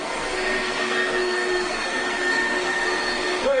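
Oreck upright vacuum cleaner running steadily on carpet: a rushing noise with a steady high whine.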